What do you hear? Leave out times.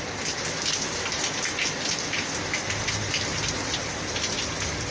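Steady heavy rain falling, with many close drops striking sharply.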